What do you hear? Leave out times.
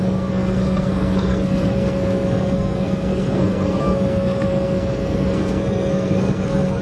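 Cabin noise of an Embraer ERJ-195 taxiing on its idling GE CF34-10E turbofan engines: a steady drone with a low hum and a higher whine.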